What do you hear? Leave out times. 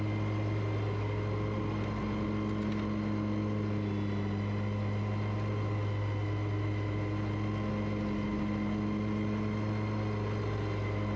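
Riding lawn mower engine running steadily at mowing speed, with an even drone and no change in pace.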